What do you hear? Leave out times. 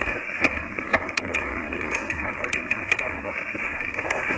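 Mountain bike ridden over a rough, stony dirt singletrack, heard through a handlebar-mounted camera: a continuous rattle and clatter of the bike and mount over the ground, with many sharp knocks from bumps and a steady low rumble of wind.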